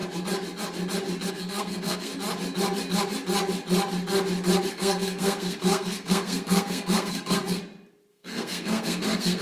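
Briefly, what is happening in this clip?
Japanese pull saw's fine-tooth edge ripping lengthwise down a wooden dowel in rapid, even strokes, over a steady low hum.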